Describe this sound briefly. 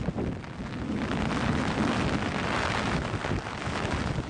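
Heavy rain falling on an umbrella overhead.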